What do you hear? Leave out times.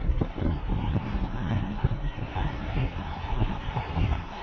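Heavy wind buffeting the microphone of a camera riding on a racing bicycle at speed, with a steady hum running through it.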